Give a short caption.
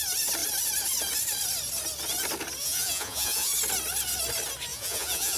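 Everest-10 radio-controlled rock crawler's electric motor and gears whining, rising and falling in pitch as the throttle is worked, with short pauses, while the tyres and chassis scrape over loose stones.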